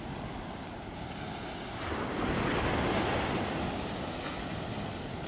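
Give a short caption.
Heavy Gulf of Mexico surf breaking and washing up the beach.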